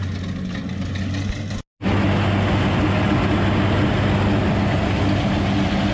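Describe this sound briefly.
Rice combine harvester's engine running steadily with a low drone.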